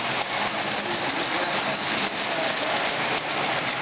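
Model electric train running along metal toy track, with a steady noise of wheels rolling on the rails and faint irregular clicking.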